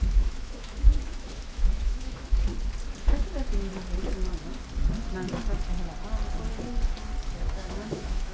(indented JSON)
{
  "title": "graveled ocean, veranda, Nanzenji, Kyoto - rain, steps",
  "date": "2014-11-02 11:21:00",
  "latitude": "35.01",
  "longitude": "135.79",
  "altitude": "74",
  "timezone": "Asia/Tokyo"
}